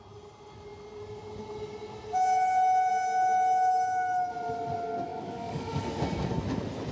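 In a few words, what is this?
train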